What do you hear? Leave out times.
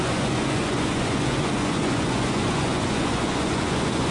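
Steady, even rushing hiss with no breaks or changes.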